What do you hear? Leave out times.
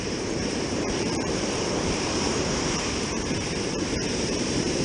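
Ocean surf breaking and washing up a sandy beach, a steady rushing wash, with some wind on the microphone.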